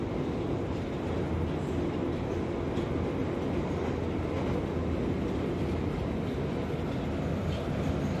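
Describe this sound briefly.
81-540.2 metro car running between stations, heard from inside the car: a steady, loud rumble of wheels and running gear on the rails.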